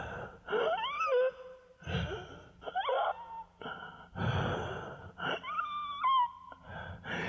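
A man gasping and wheezing for breath in about seven short, strained pulls, some rising into squeaky choked whimpers. He is acting out being strangled by a rope noose around his neck.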